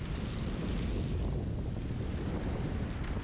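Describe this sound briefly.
Heavy wind buffeting the camera microphone over the steady rumble of an Acton Blink S-R electric skateboard's wheels rolling on asphalt.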